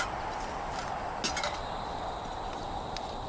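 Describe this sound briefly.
Small metal tin and containers being handled: a scattered run of light clicks and clinks as lids and tins are opened and moved, over a steady background noise.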